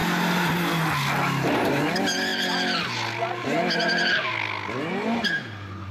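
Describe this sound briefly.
Four-cylinder Renault Clio Cup race cars accelerating hard past one after another on a hillclimb, the engine note climbing and dropping back at each upshift.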